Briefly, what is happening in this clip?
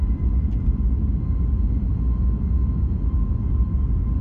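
Cabin noise of a Boeing 737 MAX 8 with its CFM LEAP-1B turbofan engines running.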